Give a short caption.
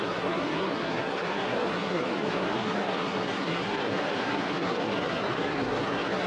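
Small sea waves breaking and washing in over a wide, flat sandy beach.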